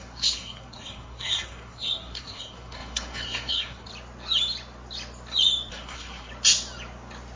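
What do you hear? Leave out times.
Pet budgerigars chirping and chattering: a steady stream of short, high chirps with occasional squawks.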